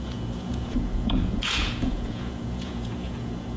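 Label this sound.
camera shutter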